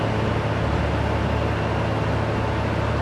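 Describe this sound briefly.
Roadtec RX500 cold planer milling asphalt: a steady heavy diesel drone under the gritty rush of millings rattling off the conveyor into a dump truck bed.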